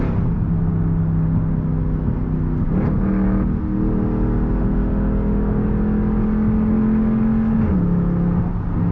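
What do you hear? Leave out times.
Straight-piped Jeep Grand Cherokee SRT's HEMI V8 heard from inside the cabin while cruising on the freeway, its exhaust drone stepping up and down in pitch several times with shifts and throttle changes.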